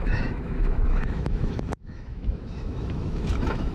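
Wind buffeting the camera microphone over steady boat rumble, while a gaffed yellowfin tuna is hauled aboard. Near the end comes a burst of splashing and thrashing as the fish comes over the side. The sound drops out briefly about two seconds in.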